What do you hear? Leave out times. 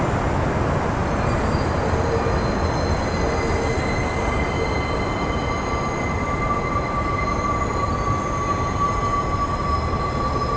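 Vintage New York City subway train rolling slowly through a rail yard: a steady rumble of wheels on track, with a thin, high wheel squeal that comes and goes.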